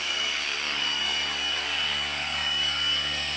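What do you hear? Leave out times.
Electric RC helicopter on Flywing FW450 V3 mechanics, with a two-bladed main rotor, running in a low hover with a steady high motor whine and rotor noise.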